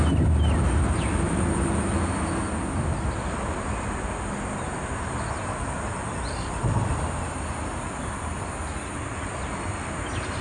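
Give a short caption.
Wetland ambience.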